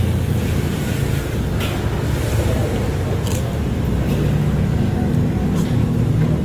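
Steady low rumble of engines from street traffic, with a few light clicks over it.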